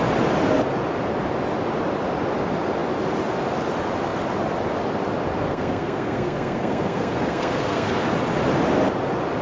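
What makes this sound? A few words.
waterfall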